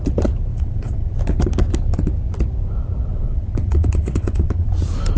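Keystrokes on a computer keyboard: quick irregular runs of typing clicks as code is typed and then erased.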